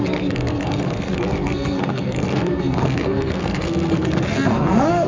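Jet ski engines running hard, their pitch sliding down and holding steady, then a quick rise in revs near the end.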